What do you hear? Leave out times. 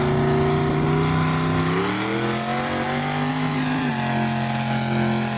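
Modified-class mud-racing buggy's engine revving hard as it pulls away and runs through the mud.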